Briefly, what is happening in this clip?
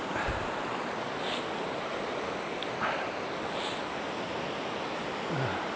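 Small river rushing steadily over stones where it spills into the loch, with a few faint brief sounds over it.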